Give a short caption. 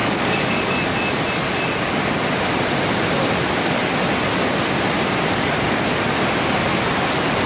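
The Tinau river in flood: a steady rush of fast, churning muddy floodwater.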